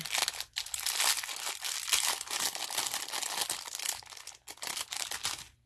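Small clear plastic bead bag crinkling steadily as it is handled and opened, dying away near the end.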